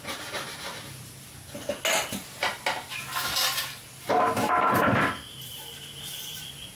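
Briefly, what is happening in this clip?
Scattered knocks and rustles of wood being handled.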